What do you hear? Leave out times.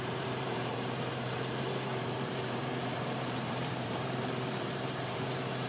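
Claas Dominator 108SL Maxi combine harvester running steadily while harvesting grain maize: a constant engine and machinery drone with a steady hum.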